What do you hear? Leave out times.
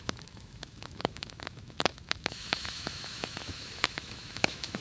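Large log campfire crackling, with many sharp, irregular pops and snaps over a steady hiss.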